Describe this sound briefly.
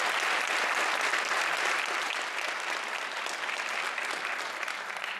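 Audience applauding.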